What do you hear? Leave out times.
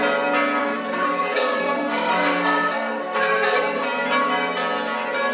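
A full peal of five electrically swung church bells tuned to F#3, G#, A#, B and C#, all swinging and striking together in a dense, unbroken stream of overlapping strokes. This is the first call to Sunday mass.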